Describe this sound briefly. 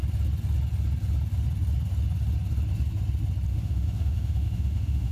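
Twin-turbo LS3 V8 of a 1971 Chevelle restomod idling steadily, a deep, even low rumble.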